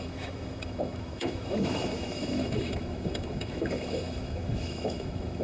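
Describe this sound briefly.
Handling noise in an aluminum boat: small knocks and taps as a crappie is taken from the net and laid on a measuring tape.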